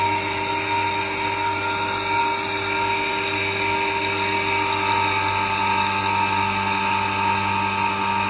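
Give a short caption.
Schneeberger Centromat grinding machine running on test, a steady mechanical hum and whine.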